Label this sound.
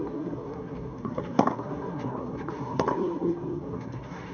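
tennis rally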